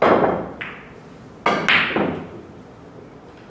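A pool shot: the cue tip strikes the cue ball with a sharp knock, a lighter knock follows about half a second later, and two more sharp knocks come close together near the middle as the ball hits the cushions, each trailing off as the ball rolls on the cloth.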